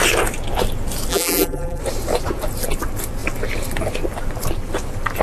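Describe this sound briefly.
Close-miked eating: a person biting into and chewing soft braised meat, with irregular wet smacks and sharp clicks from the mouth, over a steady low hum.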